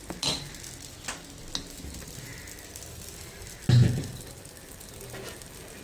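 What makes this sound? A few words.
frying food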